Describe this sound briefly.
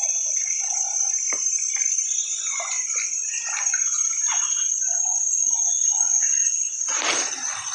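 Steady high-pitched drone of forest insects.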